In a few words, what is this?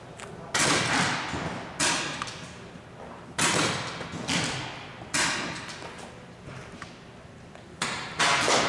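paintball marker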